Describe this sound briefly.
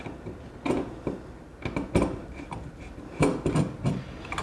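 Phillips screwdriver driving the screws that fasten a metal ceiling-fan bracket to the electrical box: a run of short, irregular clicks and scrapes.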